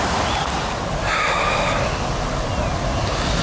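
A short breathy exhale close to the microphone about a second in, over a steady outdoor background hiss.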